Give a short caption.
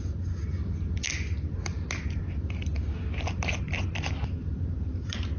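Metal screw cap being twisted off a small glass vitamin-drink bottle.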